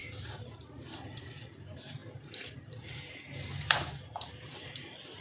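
A metal spoon mixing pickle in a bowl, giving a few light clicks and clinks as it knocks against the bowl, the sharpest about three and a half seconds in.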